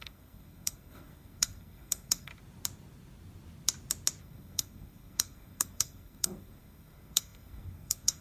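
Buttons and navigation keypad of a Victron Color Control panel being pressed repeatedly: a series of sharp, irregularly spaced clicks, about two a second, some in quick pairs.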